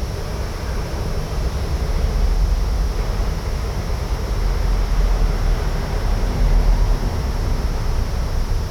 Ascolto il tuo cuore, città, I listen to your heart, city. Several chapters **SCROLL DOWN FOR ALL RECORDINGS** - Terrace August 19th afternoon in the time of COVID19 Soundscape
"Terrace August 19th afternoon in the time of COVID19" Soundscape
Chapter CXXVI of Ascolto il tuo cuore, città. I listen to your heart, city
Wednesday, August 19th, 2020. Fixed position on an internal terrace at San Salvario district Turin five months and nine days after the first soundwalk (March 10th) during the night of closure by the law of all the public places due to the epidemic of COVID19.
Start at 2:35 p.m. end at 3:15 p.m. duration of recording 40'00''
Go to Chapter CXXIV for similar situation.